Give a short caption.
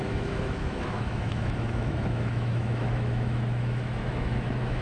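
Shorts Tucano turboprop's engine and propeller droning overhead during aerobatics.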